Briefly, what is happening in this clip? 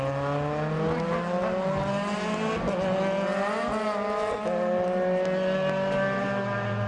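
Formula 3 racing car engines accelerating hard out of a chicane. The engine note climbs and drops back with each upshift, over and over.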